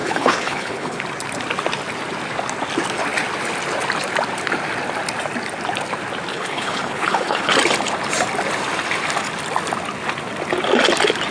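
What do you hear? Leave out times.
Shallow seawater trickling steadily over a wet tidal sand flat.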